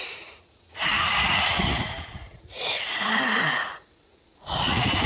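A person taking slow, deep, audible breaths in and out, about three long airy breaths with short pauses between them, one ending in a brief low voiced sigh.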